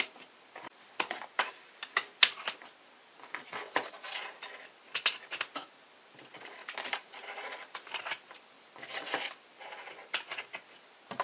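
USB-A plugs being pushed one after another into the ports of a Hillpow 6-port USB charging station: a series of small plastic clicks and taps, with the cables brushing and rustling against the desk in between.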